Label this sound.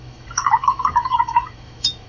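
paintbrush rinsing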